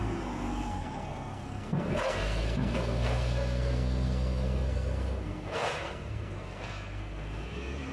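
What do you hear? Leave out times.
Hyundai forklift engine running and revving in several surges as it works over a steel mobile loading ramp.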